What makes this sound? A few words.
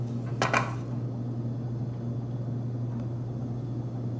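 metal parts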